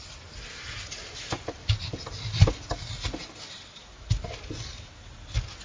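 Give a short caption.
Mora 122 carving knife paring thin shavings from a basswood blank: an irregular run of crisp clicks and short scraping cuts, one stroke after another.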